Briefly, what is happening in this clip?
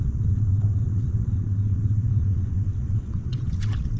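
Bow-mounted trolling motor humming steadily as it holds the boat in place on spot lock.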